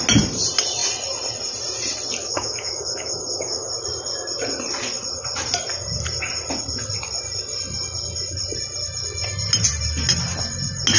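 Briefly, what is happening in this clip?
Crickets chirping in a steady, high, rapid trill, with a spoon and fork clinking and scraping on a plate.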